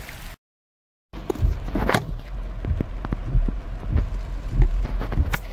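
Storm wind buffeting the phone's microphone, a heavy low rumble scattered with sharp taps and cracks, which may be raindrops striking the phone. The sound cuts out completely for under a second about half a second in.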